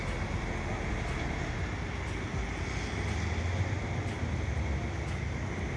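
City road traffic: a tour coach driving past amid cars and motor scooters, with a low engine rumble that swells about three to four seconds in.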